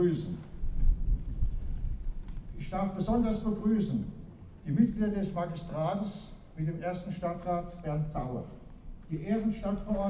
Brass band and speeches in front of the former synagoge to commemorate the progrom in 1938 that expelled the jews from the small town Bad Orb, this year with a reflection on the World War One. Part one.
Recorded with DR-44WL.
Solpl. 2, 63619 Bad Orb, Deutschland